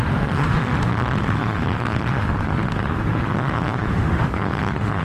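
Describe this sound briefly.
Steady rush of wind on the microphone mixed with road and engine noise from a vehicle travelling at speed.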